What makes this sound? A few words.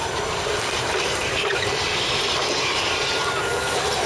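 RC truck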